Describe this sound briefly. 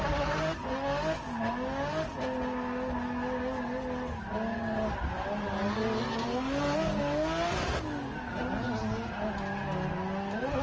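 Nissan C35 Laurel's turbocharged RB25DET straight-six, heard from inside the cabin, revving up and down again and again through a drift run, with tires squealing and skidding. It starts after a brief moment of silence.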